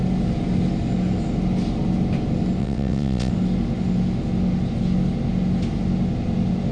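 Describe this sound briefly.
Kawasaki Heavy Industries C151 train's GTO-VVVF traction motors whining as it comes to a halt.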